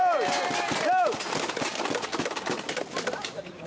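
A long held shout that cuts off just after the start, a short call about a second in, then scattered hand claps from a few tennis spectators for a couple of seconds, thinning out near the end.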